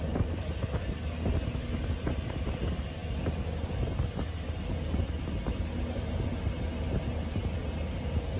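Cessna 208 Caravan floatplane's turboprop engine at taxi power, heard inside the cabin as a loud, steady low drone, with many small knocks and rattles throughout.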